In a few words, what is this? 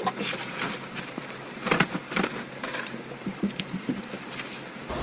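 clothing rustle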